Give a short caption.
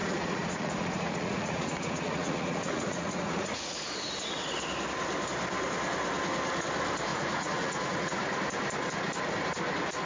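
Three GE diesel locomotives (two D9-44CW and a D8-40C) running light past at close range, with no cars behind them: engines running and steel wheels rolling over the rails.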